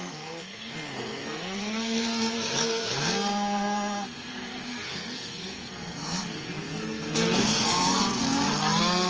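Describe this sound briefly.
Dirt bike engines revving up and down through the gears as bikes ride the track.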